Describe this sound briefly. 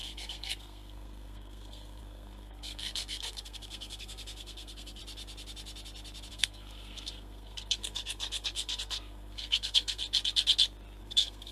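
Sanding small plastic model-kit parts by hand, in several bursts of quick back-and-forth strokes.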